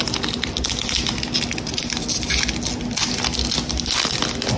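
Foil trading card pack (NBA Hoops) being torn open by hand: a run of short crinkling crackles, with a longer, louder tearing noise about four seconds in.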